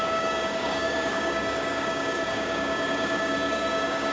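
Helicopter turbine and rotor noise heard from inside the cabin in flight: a steady, loud rushing drone with a constant whine over it.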